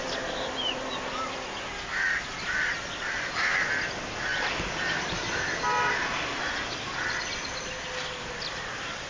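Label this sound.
birds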